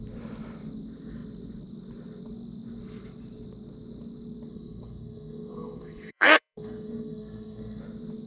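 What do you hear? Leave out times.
Evening woodland ambience dominated by a steady high-pitched insect drone.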